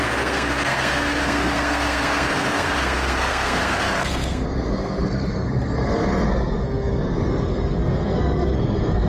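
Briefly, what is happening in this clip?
Storm wind and driving rain rushing steadily in a dense, unbroken roar.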